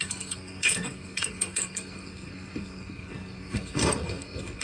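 Small hand wrench and nut driver clinking against a steel bolt, nut and galvanized steel bracket as the nut is tightened: several sharp metal clicks in the first two seconds, then a duller knock about four seconds in.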